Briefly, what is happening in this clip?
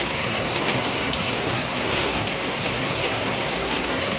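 Heavy rain pouring steadily, the drops splashing onto standing water on the ground.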